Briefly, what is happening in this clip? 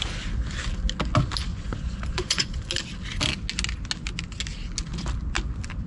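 Trekking poles being handled and readied: many irregular sharp clicks and clinks of the pole sections and fittings, over a low steady rumble.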